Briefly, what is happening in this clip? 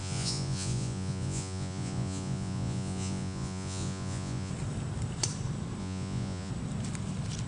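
Light scattered clicks and rustles, about nine spread irregularly, as small monkeys scramble over stone and dry leaves, over a steady low rumble.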